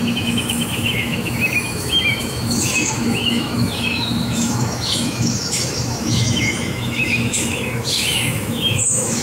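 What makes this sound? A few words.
bird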